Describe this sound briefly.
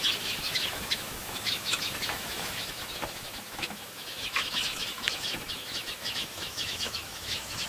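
Small birds chirping: many short, high chirps scattered irregularly throughout, with a few faint knocks.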